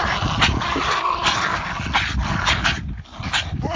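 Small terrier-type dogs whining and yipping as they jump and tug at a snow-covered branch, with repeated sharp rustles and snaps of twigs.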